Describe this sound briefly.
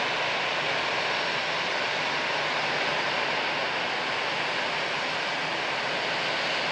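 Jet engines of an Airbus A320-family airliner running at low taxi power: a steady hiss and whine with faint high tones held throughout.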